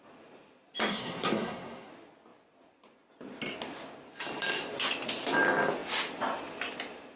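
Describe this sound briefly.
Steel hammer blows ringing on the propeller shaft's yoke and a punch as a worn cross joint (universal joint) is driven out. A few separate strikes come first.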